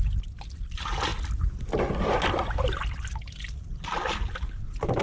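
Water trickling and splashing around a small boat on a pond, in several separate splashes a second or so apart with trickling between them.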